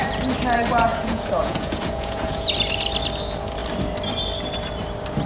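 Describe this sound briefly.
Hoofbeats of a grey pony moving around an arena on a loose surface.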